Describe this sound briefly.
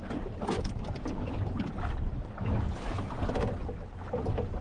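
Wind buffeting the microphone over the rumble of a boat in choppy water, with scattered knocks and clatter.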